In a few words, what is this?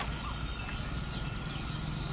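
bird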